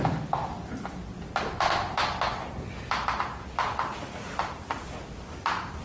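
Chalk writing on a blackboard: a run of sharp taps and clicks, a few a second, beginning about one and a half seconds in.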